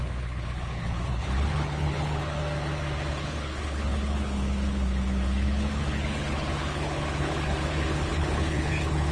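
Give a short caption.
Heavy diesel engine of earthmoving machinery running steadily, its low note shifting in pitch a few times.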